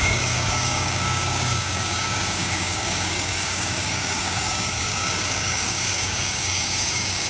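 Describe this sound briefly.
Union Pacific Big Boy 4014 steam locomotive giving off a steady hissing rush with a low hum underneath.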